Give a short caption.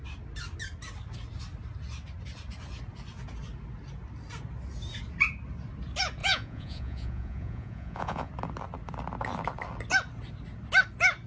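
Tiny Pomeranian puppy barking: short, high-pitched yaps, mostly in quick pairs.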